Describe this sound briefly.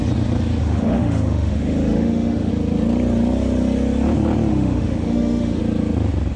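Kawasaki KFX 700 ATV's V-twin engine running under the rider, revving up and falling back again and again as the throttle is worked.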